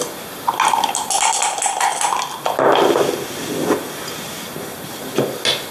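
Two backgammon dice rattled with a ringing clatter for about two seconds, then thrown onto the board with a sharp knock and a brief tumbling rattle. A couple of clicks near the end as a checker is moved on the board.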